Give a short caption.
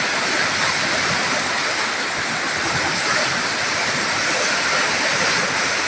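A river in flood, swollen by heavy rain, its muddy water rushing and churning over rapids: a loud, steady rush of water with no breaks.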